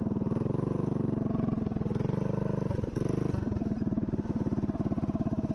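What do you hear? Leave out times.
Predator 212cc single-cylinder four-stroke engine on a DoodleBug DB30 mini bike, Stage 1 with the governor removed, running under throttle while riding.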